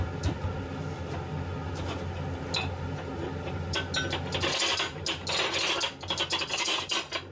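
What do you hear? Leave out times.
Kitchen handling noises over a steady low hum: a few light clicks.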